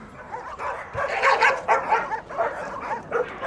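A large pack of dogs barking and yipping, many voices overlapping; it starts sparse and gets busier from about half a second in.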